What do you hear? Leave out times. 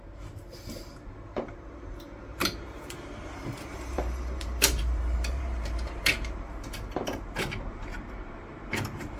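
Scattered clicks and knocks of 3D-printed plastic parts and metal hardware being handled, as a MissChanger tool-changer dock and tool head are unclipped and lifted off a Voron 3D printer.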